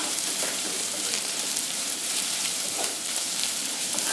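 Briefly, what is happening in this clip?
Sliced onions, green chillies and curry leaves sizzling in hot coconut oil in a pot while a wooden spatula stirs and scrapes through them.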